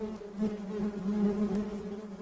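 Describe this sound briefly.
Honeybees buzzing: a steady, droning wing hum that wavers in pitch and swells and fades in loudness.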